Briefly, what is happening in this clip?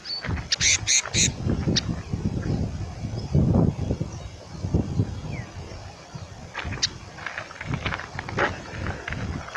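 Caged caboclinho (a Sporophila seedeater) singing.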